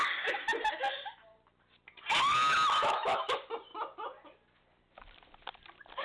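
Women laughing and shrieking, with a loud, long, high-pitched squeal about two seconds in and more shrill squeals near the end, as a pore strip is peeled off a nose, which the uploader ties to pain.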